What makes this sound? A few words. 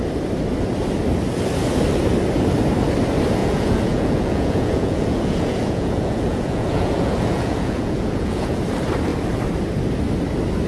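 ocean waves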